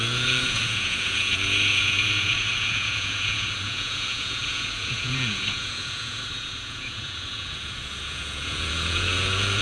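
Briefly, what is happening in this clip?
Kawasaki ZRX1200 inline-four motorcycle engine under way with wind noise on the microphone.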